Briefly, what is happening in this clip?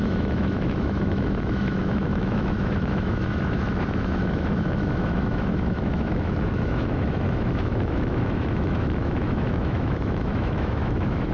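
1982 Yamaha XS400 Maxim's air-cooled parallel-twin engine running at a steady road speed over loud wind rush.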